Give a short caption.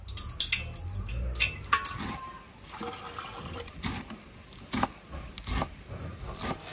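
A kitchen knife chopping fresh herbs on a wooden cutting board: irregular sharp taps of the blade through the leaves onto the wood.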